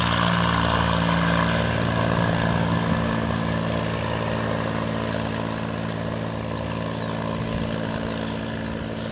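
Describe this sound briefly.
Small single-engine propeller airplane taking off at full power.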